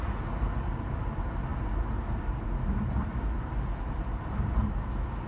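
Car driving: a steady low road and tyre rumble with engine noise, even throughout with no sudden events.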